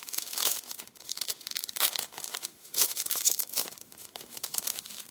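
Foil wrapper of a trading-card booster pack crinkling and tearing as it is ripped open by hand, in irregular crackly bursts.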